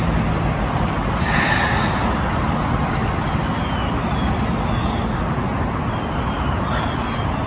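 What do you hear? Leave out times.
Steady outdoor background noise on an elevated train platform: a low, even rumble of town traffic.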